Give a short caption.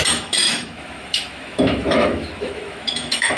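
Metal tool clanking and clinking against a water pump's pipe fittings as they are being undone.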